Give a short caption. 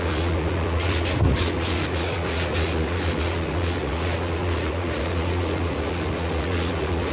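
Paper shop towel rubbing in irregular strokes over painted wood, working black furniture wax into the finish, over a steady low hum.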